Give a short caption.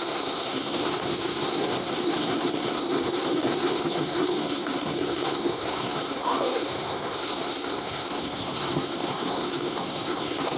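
Rohu fish pieces sizzling as they shallow-fry in hot oil in a metal kadai.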